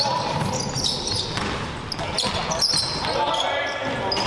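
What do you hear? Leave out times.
Live basketball game sound in a large gym: a ball bouncing on the hardwood floor, sneakers squeaking and players' voices, all echoing in the hall.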